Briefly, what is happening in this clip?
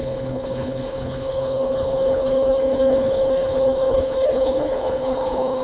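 Spindle motor of a DIY Arduino CNC mill running with a steady whine as its small end mill cuts a groove through cardboard. Fainter whines from the stepper motors glide up and down in pitch as the cutting head changes speed along the curve.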